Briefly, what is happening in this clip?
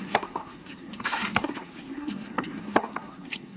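A tennis rally on a clay court.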